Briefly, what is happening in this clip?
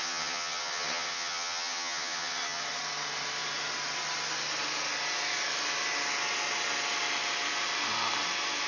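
Robot vacuum cleaner running: a steady whirring hiss with a few steady motor tones.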